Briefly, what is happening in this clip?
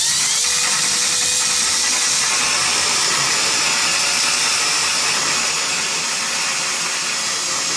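Cordless drill spinning a hole saw through 3/4-inch plywood.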